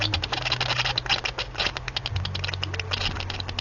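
Trapped air sputtering out of the loosened bleed screw on the thermostat housing of a BMW M30 straight-six, a dense, irregular crackle of many small pops. It is an air pocket in the cooling system escaping under the little pressure left; the air was drawn in through a cracked hose as the engine cooled.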